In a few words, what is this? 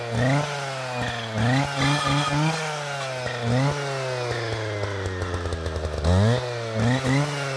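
brushcutter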